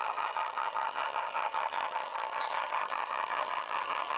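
Steam-locomotive chuffing from a model Union Pacific 4-8-4's sound system, played through a small speaker: a quick, steady beat of about five or six chuffs a second with little bass.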